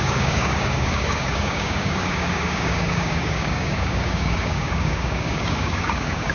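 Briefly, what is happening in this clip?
Gentle sea surf washing in over a flat sandy beach at the water's edge: a steady hiss of small breaking waves and foam.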